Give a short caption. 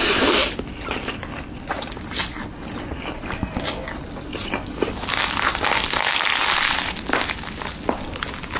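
Crunchy bites and chewing of fried chicken and other food: a string of sharp, irregular crunches.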